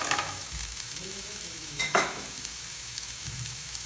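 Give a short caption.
Onions, tomatoes and green chillies sizzling in hot oil in a nonstick pan, stirred with a steel spoon. There are a few louder spoon knocks and scrapes against the pan.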